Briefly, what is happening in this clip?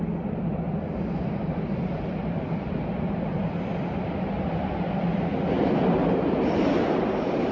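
A Nagoya subway 2000 series train approaching through the tunnel.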